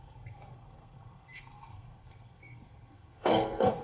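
A drinking cup set down on a hard desk: two sharp clinks about a third of a second apart near the end.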